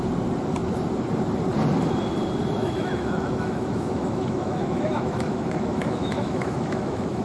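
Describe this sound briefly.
Open-air cricket ground ambience: voices of players and spectators in the distance over a steady low hum.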